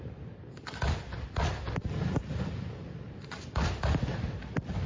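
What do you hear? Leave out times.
Fireworks bursting overhead.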